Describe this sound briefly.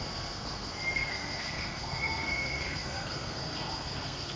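Outdoor ambience: a steady, rapidly pulsing high insect trill over a low rumble.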